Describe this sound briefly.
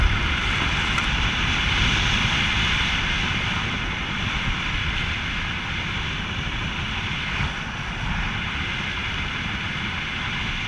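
Steady rush of airflow over the microphone as a powered paraglider glides with its engine off.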